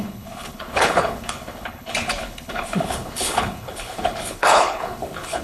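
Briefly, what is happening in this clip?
Sheet-metal wiring cover of a fluorescent strip light fixture being pushed and snapped into place: a run of sharp metal clicks and knocks.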